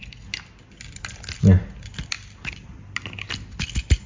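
Small plastic clicks and rattles of a yellow cable plug being handled and fitted into the black connector of a Honda SH smart-key control unit (SCU) board, with scattered sharp clicks throughout.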